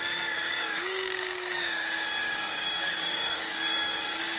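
Electric rotary car polisher running with a faint, steady whine as its foam pad works polishing paste over the paint. The pitch rises slightly about a second in, then settles back.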